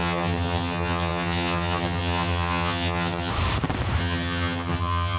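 Fireworks display: dense crackling and bursts over a continuous low rumble, dying down about four and a half seconds in.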